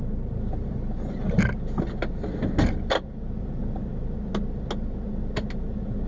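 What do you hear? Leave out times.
Iveco truck's diesel engine idling steadily, heard inside the cab, with scattered clicks and knocks from the cab controls.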